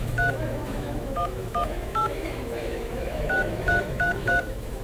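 A phone keypad dialing a number: about eight short, faint two-tone beeps at uneven spacing, one near the start, then a group of three, then a quicker group of four.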